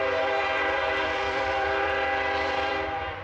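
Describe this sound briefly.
A diesel locomotive's air horn sounds four long chords of several notes at once.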